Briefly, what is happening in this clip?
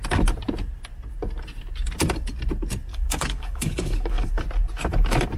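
Plastic interior trim clicking and knocking as the front storage cubby of a VW Golf MK7's centre console is pried loose and lifted out by hand: many scattered sharp clicks and rattles.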